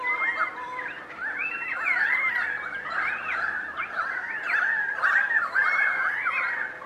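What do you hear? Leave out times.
A large flock of currawongs calling over one another: a continuous chorus of many overlapping calls that glide up and down in pitch.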